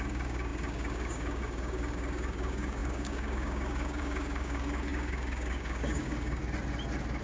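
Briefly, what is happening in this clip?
Engine of the yellow lifting machine running steadily at idle while it holds the engine and transmission.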